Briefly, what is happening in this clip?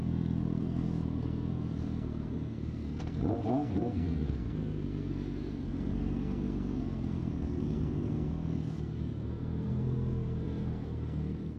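Suzuki GSX650F's inline-four engine running steadily at low revs as the bike rolls slowly.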